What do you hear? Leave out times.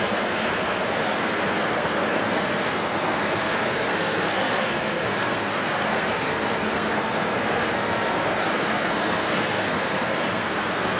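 A steady, even hiss with no distinct events, unchanging throughout.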